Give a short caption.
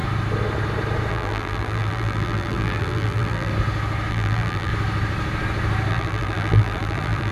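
A dive boat's engine running steadily under way, a constant low drone, mixed with the rush of the wake along the hull.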